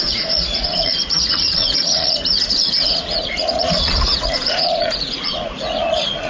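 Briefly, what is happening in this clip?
Wild birds calling around a garden bird table.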